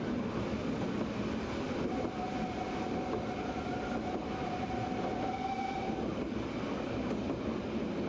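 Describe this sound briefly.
Metre-gauge train hauled by a steam locomotive running steadily along the line, a continuous rumble with the wheels clattering over the rail joints.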